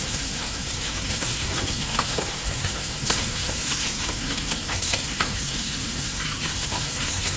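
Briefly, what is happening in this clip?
Green pepper pieces and morning glory greens sizzling steadily on a hot tabletop griddle, with scattered pops and clicks.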